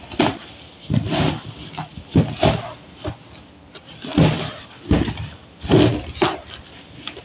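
A hand rubbing and tossing damp steamed couscous against a plastic basin: soft, irregular rustling and scraping strokes. The grains are being separated and aired between steamings.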